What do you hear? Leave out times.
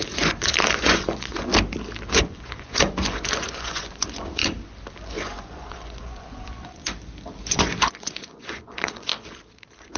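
Hands squeezing, kneading and pressing a lump of glossy slime, giving irregular sticky pops and crackles.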